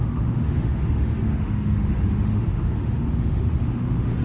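Road traffic: a steady low engine hum of vehicles.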